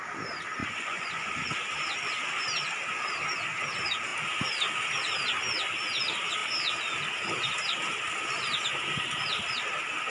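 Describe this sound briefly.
Steady rain hiss with many short, high, falling bird chirps scattered throughout and a thin steady whine underneath.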